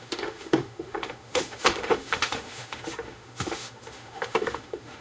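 Irregular clicks, taps and light knocks from a stereo speaker cabinet and a metal equipment case being handled and shifted against each other on a workbench.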